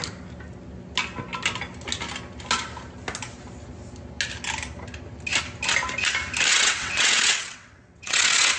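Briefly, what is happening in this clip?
Cordless impact wrench hammering in many short bursts, with a few longer runs, as it drives the bolts that fasten a brake rotor to its wheel hub.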